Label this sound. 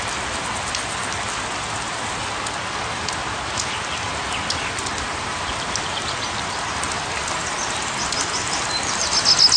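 rain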